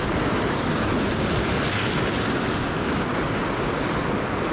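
Ocean waves breaking and washing over jetty boulders, with wind buffeting the microphone; one wave surges louder about two seconds in.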